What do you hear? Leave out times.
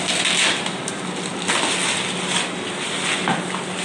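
Plastic bubble wrap crinkling and rustling in the hands as a small box is slid out of it, with irregular crackles and a few sharper rustles.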